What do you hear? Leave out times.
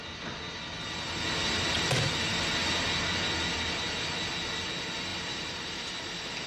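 Steady hum of workshop machinery with scattered light knocks and clicks.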